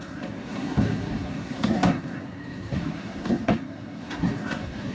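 Electro-hydraulic die forging hammer striking a hot stainless steel surgical-scissors blank in a closed die. The blows come roughly once a second, some in quick pairs, each a sharp metallic bang with a brief ring after it.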